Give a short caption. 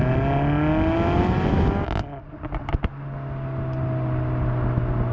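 Mercedes-AMG A45's turbocharged 2.0-litre four-cylinder through its exhaust.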